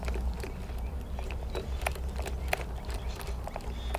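Steady low wind rumble on the microphone with scattered light clicks and ticks, several a second at irregular spacing.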